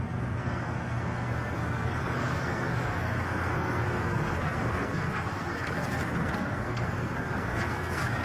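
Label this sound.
floodwater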